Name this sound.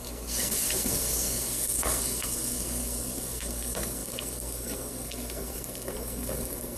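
frying pan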